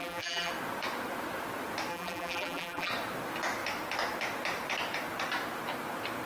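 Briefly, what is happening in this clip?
Metal spoon clinking against a glass mixing bowl while stirring a wet mango-pulp and condensed-milk batter.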